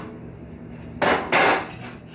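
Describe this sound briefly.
Kitchen handling sounds.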